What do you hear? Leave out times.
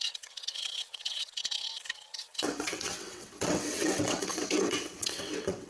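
Metal case of a Brüel & Kjær Type 2706 power amplifier being handled on a bench.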